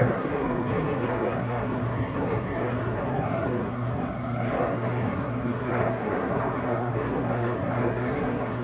Bell Tower from inside Ettinger Hall